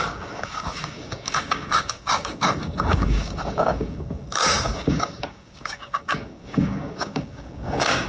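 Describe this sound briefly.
Small metallic clicks and scraping from a Fed 1 rangefinder camera's knobs being turned by hand.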